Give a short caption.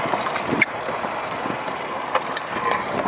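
Several stunt scooters rolling along a concrete sidewalk: a steady rumble of small hard wheels, with scattered clicks and knocks.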